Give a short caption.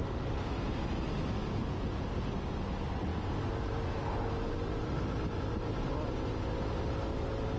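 Royal Alloy GT150 scooter cruising at a steady speed: an even engine drone under a dense low rush of wind and road noise, with no change in pace.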